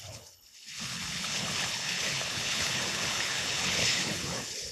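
A steady, loud hiss of rushing noise that starts about a second in and fades near the end.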